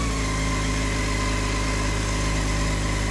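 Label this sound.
motorcycle engine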